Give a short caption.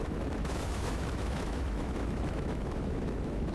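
Thunderstorm.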